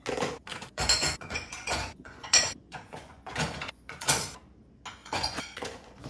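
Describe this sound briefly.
Dishes and cutlery clinking and clattering as a dishwasher is unloaded.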